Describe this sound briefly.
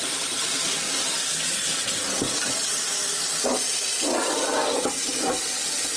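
Tap water running in a steady stream and splashing onto a Synology NAS enclosure in a sink.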